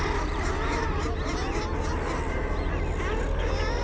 North Sunderland, UK - guillemot colony ...
Staple Island ... Farne Islands ... wall to wall nesting guillemots ... background noise from people ... boats ... planes ... cameras ... bird calls from kittiwakes ... oystercatchers ... razor bills ... initially a herring gull slips between the birds causing consternation ... warm sunny day ... parabolic reflector ...